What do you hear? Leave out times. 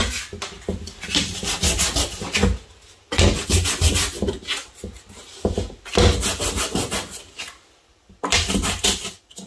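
A piece of corrugated cardboard scraped and dragged across paper on a wooden easel board, spreading paint in irregular rubbing strokes with short pauses.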